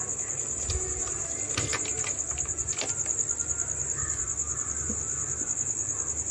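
Crickets chirping in a steady, high, fast-pulsing trill, with a few light clicks about one and a half and two and a half seconds in.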